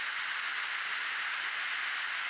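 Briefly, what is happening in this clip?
Waterfall pouring onto rocks close by: a steady, loud rush of falling water and spray.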